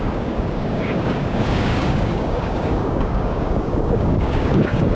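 Ocean surf and foaming whitewater washing around a camera held at the water's surface, with heavy buffeting noise on the microphone.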